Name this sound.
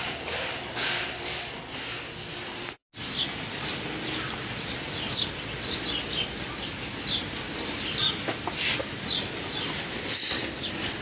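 bird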